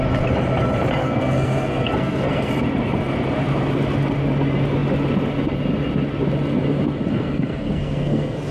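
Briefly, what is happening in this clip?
Heritage Manx Electric Railway electric tram running on its track, with a steady low hum and clicks from the wheels over rail joints.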